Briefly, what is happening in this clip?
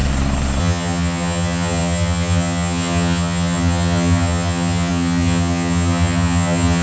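Agusta A109 twin-turbine helicopter running on the ground with its rotor turning: a steady high turbine whine over a low, even rotor drone.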